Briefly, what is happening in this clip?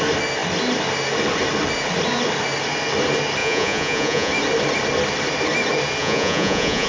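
Stock Creality CR-10 3D printer printing, with its original hotend fan and rigidly mounted stepper motors: a steady fan rush under the steppers' shifting whine and buzz as the print head and bed move. This is the printer's loud stock state, before the Noctua fan swap and motor vibration dampers.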